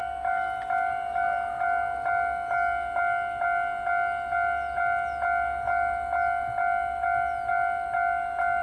秀林鄉景美村, Hualien County - Train traveling through
At level crossing, Birds, Train traveling through, The weather is very hot
Zoom H2n MS+XY
Hualien County, Taiwan, 27 August 2014